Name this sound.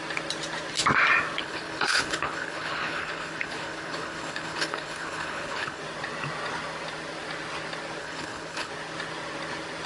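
handling noise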